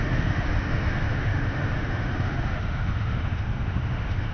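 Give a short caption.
Royal Enfield Himalayan 450's single-cylinder engine running steadily at low speed, a low, even engine note heard from the rider's seat.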